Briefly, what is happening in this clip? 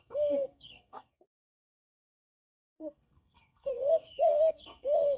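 Spotted dove cooing: runs of evenly spaced coos, about four.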